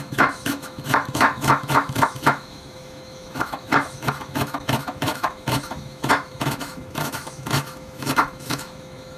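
Chef's knife finely chopping an onion on a bamboo cutting board: a quick run of crisp knife strokes through the onion and onto the wood, a short pause about two and a half seconds in, then more strokes at an uneven pace.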